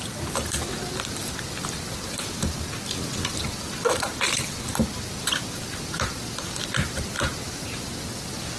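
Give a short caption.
Homemade noise putty being squeezed and poked with a finger in its small plastic cup, giving irregular short wet squelches and pops.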